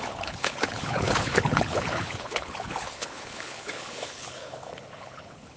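Small waves lapping and splashing at the water's edge, against an eroding shoreline strewn with uprooted roots, with wind rumbling on the microphone. The splashing is busiest about a half to one and a half seconds in, then eases off.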